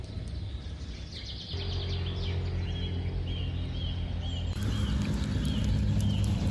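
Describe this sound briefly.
Birds calling outdoors.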